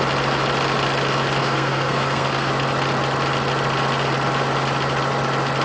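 Steady low mechanical hum over a constant hiss, like an idling engine.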